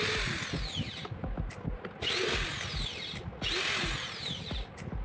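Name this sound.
cordless drill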